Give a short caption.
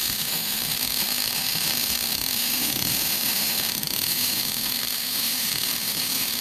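MIG welding arc burning continuously, a steady frying crackle and hiss as the wire feeds into the weld pool.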